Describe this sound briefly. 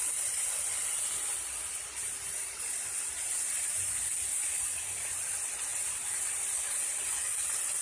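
Chopped onions and green chillies sizzling steadily in hot oil in a metal kadai, frying down until well browned.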